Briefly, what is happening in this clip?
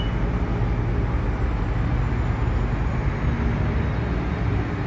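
SEPTA Regional Rail electric multiple-unit train approaching and running past on the far track.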